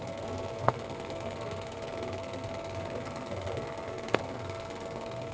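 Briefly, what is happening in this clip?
Film projector running: a steady mechanical whir and chatter over a constant hum, with a few faint clicks.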